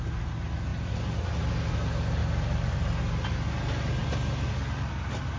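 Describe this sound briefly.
1995 Buick LeSabre's 3.8-litre V6 idling steadily, a low even rumble, with a few faint clicks over it.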